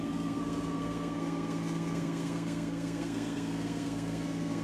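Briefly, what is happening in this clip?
Small fire-engine pumper running steadily while it pumps water onto the fire, a constant engine hum with a thin steady whine above it.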